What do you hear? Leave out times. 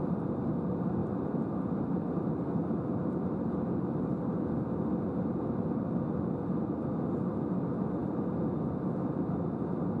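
Steady cabin noise inside an Airbus A320-214 in climb: the drone of its CFM56-5B turbofans and the rush of air, heard from a window seat over the wing. It is loud and unchanging, with most of its weight low to mid in pitch.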